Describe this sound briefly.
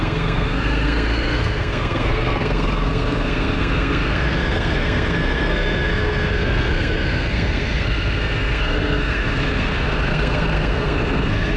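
Honda CRF250 Rally's single-cylinder four-stroke engine running as the bike is ridden along a dirt track, its note stepping up and down with throttle and gear changes.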